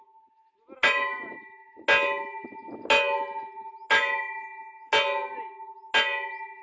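Hammer blows on the end of a metal water pipe: six strikes about a second apart, each one ringing with a clear metallic tone that dies away before the next.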